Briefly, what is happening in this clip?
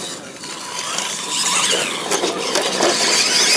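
Electric RC monster trucks racing on a dirt track: high-pitched motor and gear whine with scattered knocks of wheels over dirt and ramps.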